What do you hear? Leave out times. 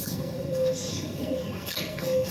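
Wooden rolling pin rolling out roti dough on a flour-dusted rolling board: soft, faint rubbing strokes.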